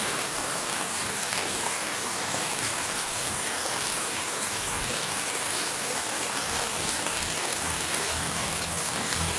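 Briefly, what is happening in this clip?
Heavy rain falling steadily, a dense hiss with many sharp individual drop hits.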